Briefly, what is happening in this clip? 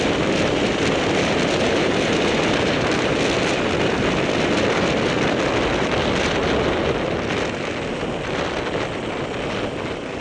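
Dual-sport motorcycle riding a gravel road: the engine runs steadily under the rush of wind and tyre noise.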